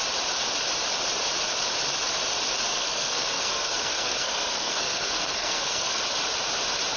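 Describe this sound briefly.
Waterfall running: an even, steady rush of falling water, mostly a bright hiss.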